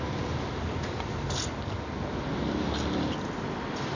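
Steady rumble of road traffic. A couple of short slurps of noodles come through over it, about one and a half seconds in and again near three seconds.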